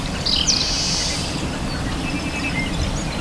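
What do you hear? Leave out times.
Birds calling, with several clusters of high chirps and quick trills over a steady low background hum.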